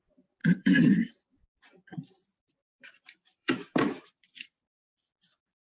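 A person coughing or clearing their throat close to the microphone: one longer throat-clear about half a second in, then two short coughs in quick succession a few seconds later.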